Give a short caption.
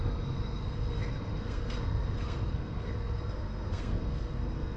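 Dubai's Palm Jumeirah monorail running, heard from inside the car: a steady rumble under a constant high whine and a mid hum.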